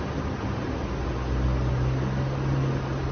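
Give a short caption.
Steady low mechanical hum, like a fan running.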